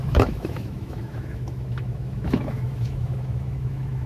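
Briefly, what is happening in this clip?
Steady low engine hum.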